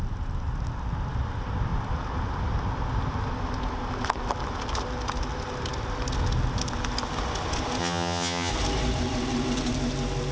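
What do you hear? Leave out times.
2015 Dodge Charger R/T's V8 exhaust through Flowmaster 40 mufflers with the resonators deleted, heard from outside as the car drives across a lot and passes close by. The rumble grows fuller as the car nears.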